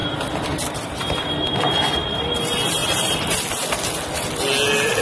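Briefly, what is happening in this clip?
Cardboard box being opened, with a few light taps and scrapes.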